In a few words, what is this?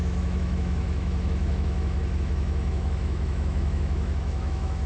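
car engine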